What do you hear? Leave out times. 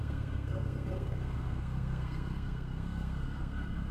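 Motorcycle engine running steadily while it is ridden at low speed, with no clear revving or gear changes.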